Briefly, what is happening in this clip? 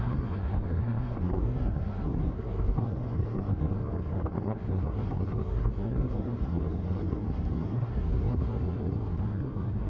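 Wind rushing over the microphone of a camera on a bicycle descending at 24 to 30 mph, a steady, loud noise mixed with road noise.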